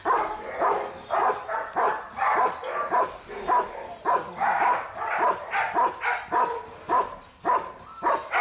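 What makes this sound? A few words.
dog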